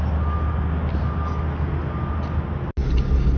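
Vehicle engine idling with a steady low rumble, with a faint high beep repeating every half second or so. The sound cuts out for an instant about two and a half seconds in, then the rumble carries on.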